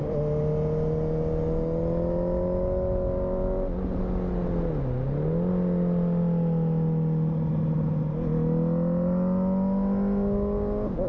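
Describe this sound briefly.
Sport motorcycle engine under way through a run of bends, its pitch rising and falling with the throttle and dipping sharply and briefly several times at gear changes, over wind rush.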